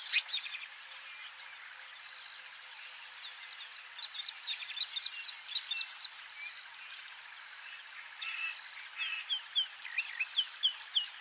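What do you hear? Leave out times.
Outdoor bush ambience of many small birds chirping over a steady insect buzz, with a few louder single chirps along the way.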